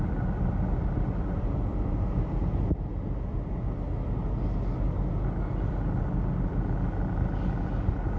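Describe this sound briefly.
A steady low engine rumble, with indistinct voices over it.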